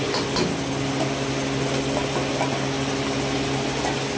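Chicken and vegetables frying in a steel wok, sizzling over a steady motor hum, with a couple of sharp ladle clinks against the wok about half a second in.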